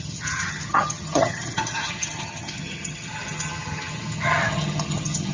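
Small fried potatoes sizzling softly in hot mustard oil in a kadai while a metal slotted spoon scoops them out. The spoon knocks sharply against the pan twice, about a half and one seconds in, and scrapes once near the end.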